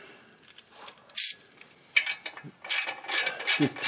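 Hand ratchet with a 15 mm socket clicking as it runs a nut onto the exhaust Y-pipe flange stud. A few scattered clicks come first, then a run of quick ratcheting strokes from about two seconds in.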